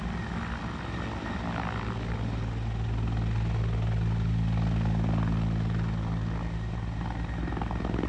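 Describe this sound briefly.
Bell 412EPi helicopter running at flight power: the four-blade main rotor beats over a steady turbine whine as it lifts off the ground into a low hover.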